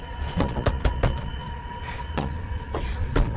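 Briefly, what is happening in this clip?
A steady low rumbling drone with a faint steady hum on top, broken by a dozen or so irregular sharp knocks and clacks.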